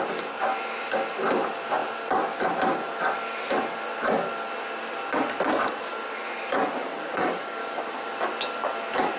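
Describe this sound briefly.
Irregular metal clicks, taps and knocks from a small wrench and screws being worked while a filament feeder's stepper motor and metal drive block are fastened to a 3D printer's metal frame.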